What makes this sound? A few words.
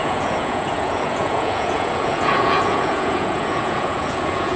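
jet airliner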